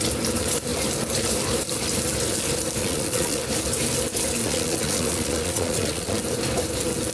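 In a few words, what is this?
wok frying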